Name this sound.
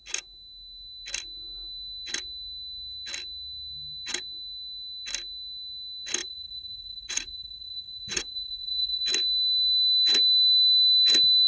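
clock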